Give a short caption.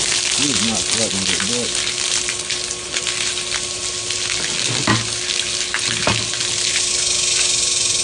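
Garden hose spraying water, washing debris out of a pool filter trap.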